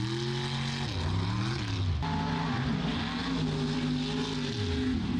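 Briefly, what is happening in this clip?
Off-road race buggy's engine revving hard, its pitch rising and falling over and over as the throttle is worked through the turns of a dirt course. Under it runs a constant rush of spinning tyres throwing dirt.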